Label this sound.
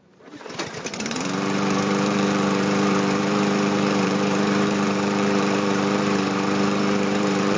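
lawn mower engine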